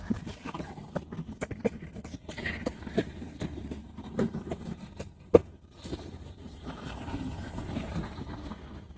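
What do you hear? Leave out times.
Irregular footsteps and taps close to the phone microphone, with traffic passing on the road. A few sharp knocks stand out.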